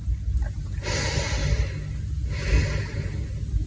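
A woman breathing slowly and faintly while holding a facial-yoga pose: two soft breaths, one about a second in and another near the three-second mark.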